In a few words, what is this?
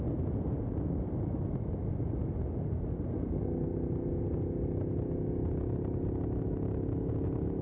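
motorcycle engine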